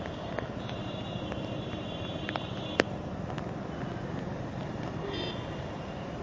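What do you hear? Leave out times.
Rain and traffic on wet city roads, a steady wash of noise.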